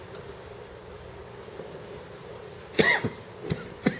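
A person coughing twice in quick succession, about three seconds in, over low steady room noise.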